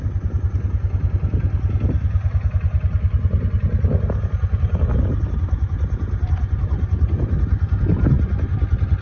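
Kawasaki Mule SX's single-cylinder engine idling, a steady fast low putter with some light clatter over it.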